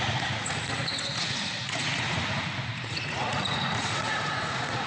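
Volleyballs being bumped, dug and bouncing off a sports-hall floor during a team passing drill: irregular, overlapping slaps and thuds, echoing in a large gym, with a few short high squeaks.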